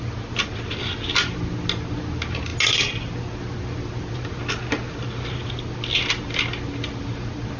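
Dry kibble clicking and rattling against the plastic tiers of a Catit Senses 2.0 Food Tree as a cat noses at it: scattered light clicks, a louder clatter about two and a half seconds in, and a small cluster of clicks about two-thirds of the way through.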